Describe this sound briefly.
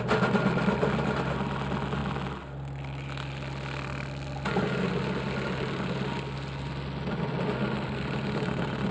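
John Deere 3320 compact tractor's diesel engine running under load, driving a Baumalight 1P24 stump grinder into a stump.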